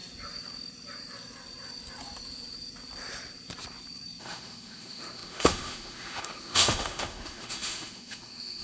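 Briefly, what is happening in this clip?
Night insects keep up one steady high drone. About ten sharp knocks and thumps come through it.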